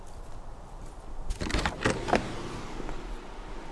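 A door latch clicking and a door opening with a few knocks about halfway through, over a steady low rumble of wind on the microphone.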